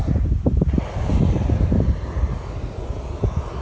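Gusty wind buffeting the microphone: a low, uneven rumble with irregular thumps.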